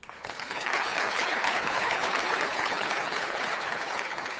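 An audience applauding. The clapping starts a moment in, builds within about a second to the dense, steady sound of many hands, and eases slightly toward the end.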